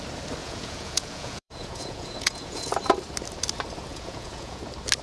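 Cauliflower being cut and broken into florets with a knife: scattered crisp snaps and clicks over a steady outdoor hiss, with a short pitched call about two and a half seconds in.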